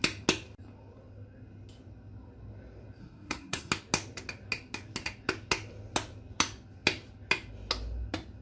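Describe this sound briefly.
Sharp, irregular taps of a hand striking an upturned glass tumbler to knock flour out into a glass mixing bowl.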